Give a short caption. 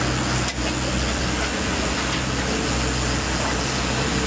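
Outboard motor running steadily as the boat moves at trolling speed, with the rush of water from the wake.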